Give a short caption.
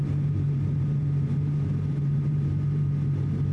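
Inside the cabin of an ATR42-600 turboprop airliner on its landing approach: the steady drone of its Pratt & Whitney PW127M turboprop engines and propellers, with a strong low hum.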